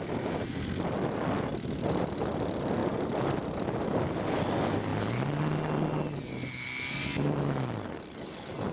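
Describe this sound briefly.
Wind rushing over the microphone of an RC airplane's onboard camera, with the low hum of its propeller motor underneath.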